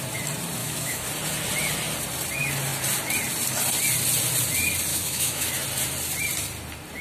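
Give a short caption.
Newly hatched duckling peeping faintly.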